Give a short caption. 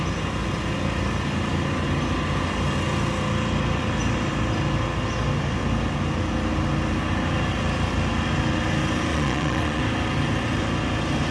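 Small engine of a road-works machine running steadily with a droning hum.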